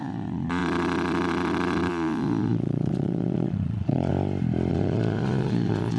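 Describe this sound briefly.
A pit bike's small single-cylinder engine revving up and down repeatedly as it pulls away and rides on a rear wheel wrapped in Rubik's cubes, with some clatter mixed in.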